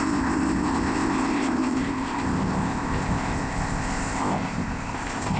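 Dump truck diesel engine running while its hydraulic hoist raises the loaded bed and tips out the soil, with a steady whine over the first couple of seconds.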